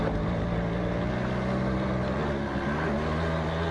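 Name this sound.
motorcycle engine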